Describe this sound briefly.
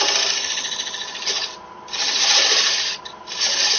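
A gouge cuts a spinning sycamore blank on a wood lathe.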